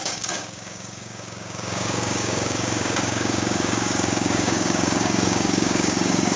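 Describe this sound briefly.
Small petrol engine of a modified wheeled lawn mower running steadily at speed while mowing tall grass and weeds.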